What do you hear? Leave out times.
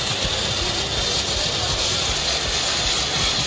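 Commercial popcorn machine running: a steady hiss with many small pops of kernels bursting in the stainless-steel kettle.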